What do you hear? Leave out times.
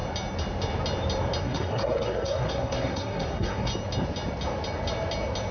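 A string of railroad tank cars rolling slowly along the track: a steady rumble with a wavering high tone running through it.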